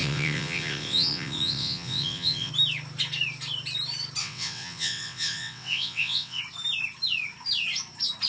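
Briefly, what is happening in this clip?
Caged oriental magpie-robin singing actively: a fast, varied string of short whistles and chirps.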